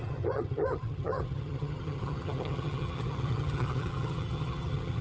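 A dog barks four times in quick succession, then a 125cc motorcycle engine runs steadily beneath the rider.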